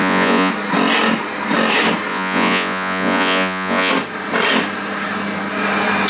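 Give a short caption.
Drill press boring into a solid walnut block with a Forstner bit: repeated plunges of the bit cutting, over a steady hum from a dust collector.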